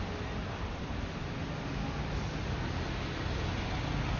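Steady outdoor background rumble, low-pitched and even, of the kind road traffic makes.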